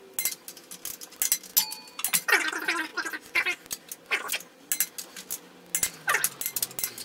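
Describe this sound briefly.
Ratcheting torque wrench tightening the main bearing cap bolts of a 5.3 LS engine block, a long run of faint quick ratchet clicks. This is the final pass to 55 ft-lbs.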